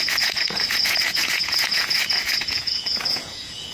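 Crickets trilling in a steady, pulsing high tone. Over the first two to three seconds a plastic salt sachet is shaken over a plate of rice, adding quick irregular crackling and rattling, which then stops, leaving mainly the crickets.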